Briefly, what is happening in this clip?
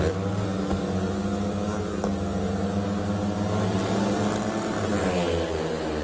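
Several speedway bikes' single-cylinder engines revving hard together at the starting gate.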